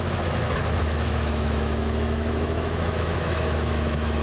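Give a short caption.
Caterpillar D6R XL crawler bulldozer's diesel engine running steadily as the dozer pushes a blade-load of dirt and rocks.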